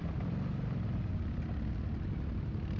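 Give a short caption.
CFmoto X8 ATV's V-twin engine running steadily at low speed, a loud, even low engine drone.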